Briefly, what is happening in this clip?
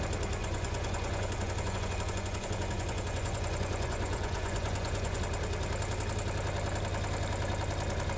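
Royal Enfield Bullet 500 EFI's single-cylinder engine idling steadily with an even beat.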